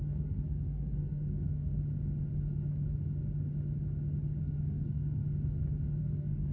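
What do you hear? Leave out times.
Boeing 737 jet engines and wheels rumbling on the runway, heard from inside the cabin during the landing roll, with a steady low hum.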